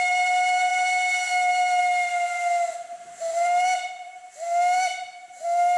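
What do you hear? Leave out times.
Steam whistle on a ridable miniature live-steam locomotive.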